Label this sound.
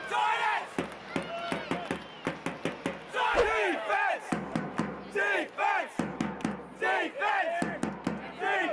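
drum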